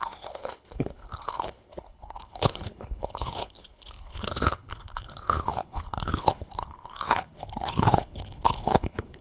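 Close-miked biting and chewing of crisp pickled okra: a bite near the start, then wet, crunchy chews about two a second.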